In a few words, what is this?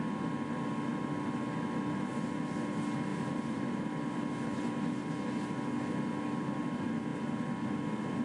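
hand sanding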